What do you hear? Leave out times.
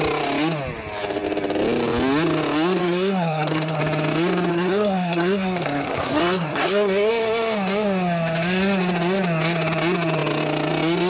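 Small youth dirt bike engine being ridden hard over rough track, revving up and easing off over and over, its pitch repeatedly climbing and falling back.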